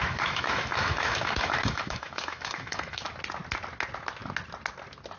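A small group applauding: many claps at first, thinning to a few scattered claps that stop about four and a half seconds in.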